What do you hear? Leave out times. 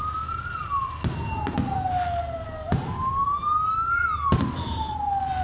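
A siren wailing.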